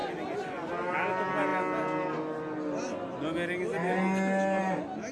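Cattle mooing: two long calls, the first starting about a second in, the second, louder one about three and a half seconds in.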